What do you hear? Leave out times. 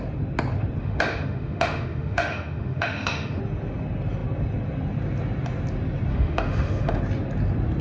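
Sharp knocks with a short glassy ring as a spoon scrapes and knocks thick cake batter out of a glass mixing bowl into a glass baking dish.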